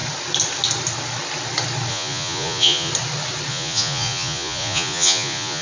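Samosa rolls deep-frying in a kadhai of hot oil over a low flame: a faint, soft sizzle broken by scattered small pops and crackles from the bubbling oil.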